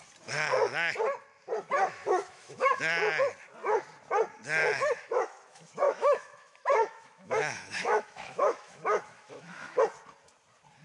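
Several hunting dogs barking in quick succession, about two or three barks a second at different pitches, as they hold a wounded wild boar at bay. The barking eases off near the end.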